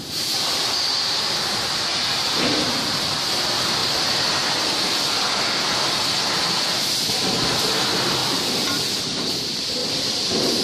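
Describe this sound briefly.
Full-automatic shrink-wrapping machine running, with a loud steady hiss.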